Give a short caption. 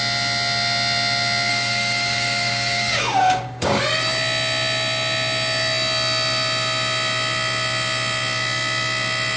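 The pump motor of a homemade hydraulic nut buster whines steadily as it drives a pipe wrench to break a tight packing nut loose on a hydraulic cylinder.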